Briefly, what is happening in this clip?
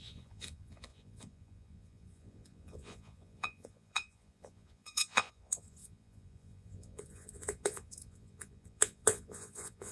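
Glass jars and a glass bottle being handled and tapped.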